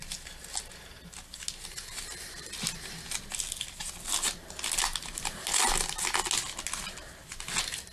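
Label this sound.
foil wrapper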